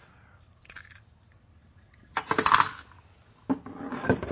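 Metal parts of a 4L65E automatic transmission clinking and clattering on a steel workbench as they are handled: light clicks about a second in, then a louder metallic clatter about two and a half seconds in.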